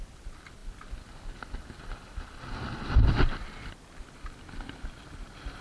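Two short rumbling bursts of wind or handling noise on the microphone, about three and a half seconds apart, over a low steady outdoor hiss.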